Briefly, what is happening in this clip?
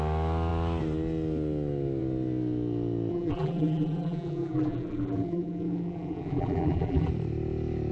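A 2022 Honda CB300R's single-cylinder engine running through a Two Bros Hurricane slip-on exhaust, heard onboard while riding. It holds fairly steady.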